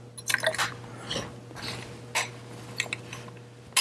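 A jeweler's screwdriver tip picking and scraping at the steel spring clip that holds an FN FNC's handguards, giving faint scattered metallic clicks, then a sharper snap right at the end as the clip pops loose.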